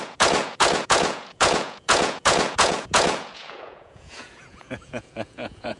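ATI Alpha Maxx polymer AR-15 firing Tula steel-cased .223 ammunition: about nine shots in quick semi-automatic succession over roughly three seconds, each with a short ringing echo.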